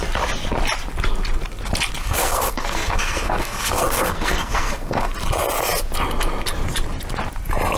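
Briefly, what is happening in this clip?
Close-miked eating sounds.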